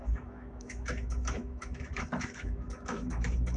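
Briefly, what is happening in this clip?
Hong Kong double-deck tram No. 120 running on its tracks, heard from the driver's cab. Its body and fittings rattle with frequent irregular sharp clicks and knocks over a low rumble and a faint steady hum.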